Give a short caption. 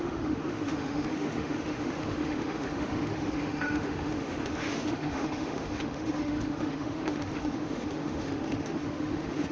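Stew of chicken gizzards, potatoes and carrots simmering and bubbling in a pot, over a steady low hum, with scattered light clicks and taps.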